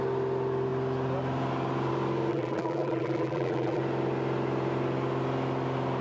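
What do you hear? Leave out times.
Single piston engine and propeller of a 1948 Ryan Navion droning steadily, heard inside the cabin during the approach to land.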